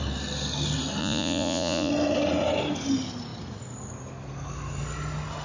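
Road traffic led by a heavy dump truck passing close by: its engine and tyres grow louder to a peak about two seconds in, then fade as the pitch drops, with other cars and pickups running along the road.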